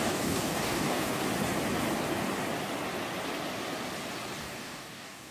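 Sea water rushing past a moving tour boat, with wind on the microphone. It is loudest in the first two seconds and fades toward the end.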